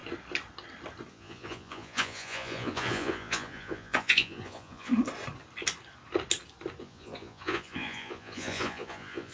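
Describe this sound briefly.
Two people eating rabokki up close: wet chewing, mouth smacks and slurping of ramen noodles and rice cakes.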